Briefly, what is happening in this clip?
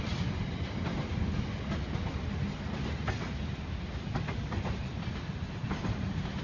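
Heritage passenger carriages of a steam-hauled train rolling away along the track: a steady low rumble with irregular clicks and clacks of the wheels on the rails.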